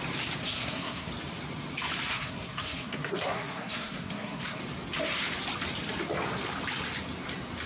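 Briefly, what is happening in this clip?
Water splashing and dripping on a tiled floor while a wet dog is scrubbed and rinsed from a bucket.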